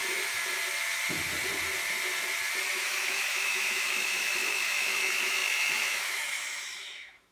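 Corded electric drill running steadily with a high whine as it bores a hole through a plastic container, with a brief low knock about a second in; the motor stops about seven seconds in.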